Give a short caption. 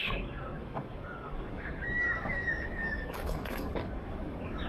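Wild forest birds calling: one bird repeats short series of quick notes several times.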